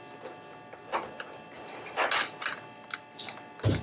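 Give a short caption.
Irregular plastic clicks, taps and small knocks as a 2018 Ford F-150's plastic grille is handled and its small retaining clips and screws are worked loose with pliers.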